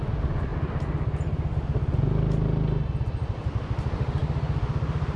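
Motorcycle engine running under way. The engine note rises briefly about two seconds in, then settles into a steady, even pulsing.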